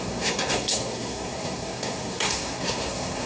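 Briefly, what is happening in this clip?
Metal tongs and cookware being handled on a stovetop: scattered clicks and clinks of metal on metal and a sheet pan.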